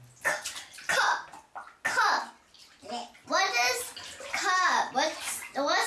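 A young child's voice talking in short, unclear bursts in a tiled bathroom.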